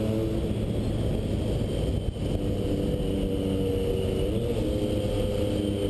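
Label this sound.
motorcycle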